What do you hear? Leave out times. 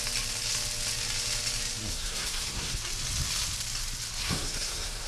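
Kobe beef steaks sizzling on a hot teppanyaki iron griddle: a steady frying hiss, over a low steady hum.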